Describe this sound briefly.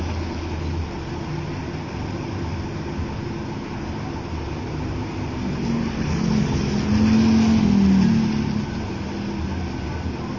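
Diesel engine of a double-decker tour bus idling with a steady low hum, over the hiss of traffic on a wet road.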